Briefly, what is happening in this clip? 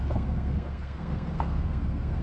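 Pickup truck carrying a camper driving along a dirt road: steady low rumble of engine and tyres with wind noise.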